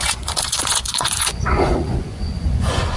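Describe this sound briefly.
Bedding and clothing rustling as a person shifts about lying down.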